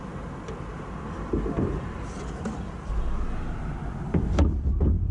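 A Ford F-150 tail light's bulb socket being handled and twisted out of its housing: a few small plastic clicks and knocks over a low rumble that swells twice in the second half.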